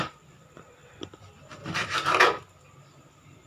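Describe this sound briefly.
Kitchen knife slicing boiled chicken offal and unlaid eggs on a plastic cutting board: short scraping cuts of the blade against the board.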